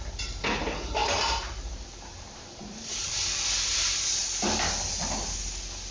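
Cookware clanking on a gas stove twice, then an aluminium frying pan of grains shaken over the burner, its contents hissing and rustling, with two knocks as it is set back down.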